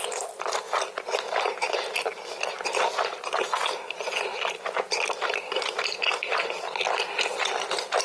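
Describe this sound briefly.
Close-miked chewing of a mouthful of spicy Korean ramen noodles and cheesy grilled chicken: a dense, continuous run of small wet mouth clicks.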